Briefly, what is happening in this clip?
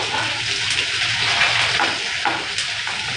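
Chopped onions sizzling as they hit hot oil in a kadai.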